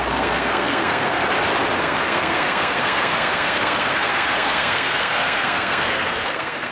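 Steady, loud rushing noise of a camera drone's rotors and air wash on its onboard microphone, fading out near the end.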